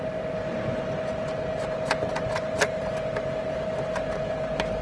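Steady mid-pitched hum over a fan-like hiss, with a handful of sharp clicks from about two seconds in as a plastic dust cap is worked off an Ethernet port on a CNC control cabinet.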